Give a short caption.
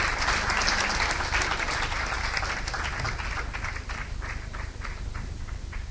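Audience applauding.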